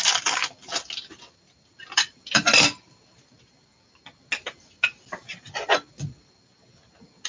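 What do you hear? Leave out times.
Clicks and rustling from a hard plastic magnetic one-touch card holder being handled as a trading card is put inside it.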